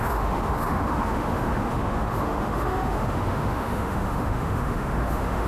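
City street ambience: a steady wash of traffic noise with a low rumble, cutting off suddenly near the end. It opens with a brief steady hum from a store's refrigerated display case.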